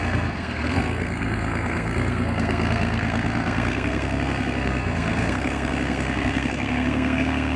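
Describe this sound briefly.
Heavy diesel engine running steadily, its pitch stepping up and down a few times.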